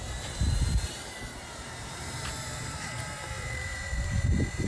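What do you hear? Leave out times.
E129 radio-controlled helicopter in flight, its electric motor and rotors giving a thin whine that wavers up and down in pitch with the throttle.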